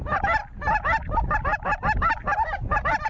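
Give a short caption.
Goose calling.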